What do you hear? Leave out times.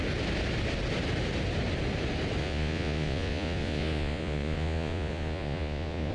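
Rough sea's waves breaking against coastal rocks, a steady unbroken wash of noise, with wind buffeting the microphone.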